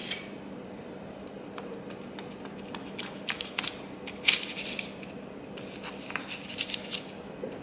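A knife cutting rolled pastry dough on a parchment-lined metal baking sheet: faint scrapes and taps of the blade against the paper and pan, in a few short clusters.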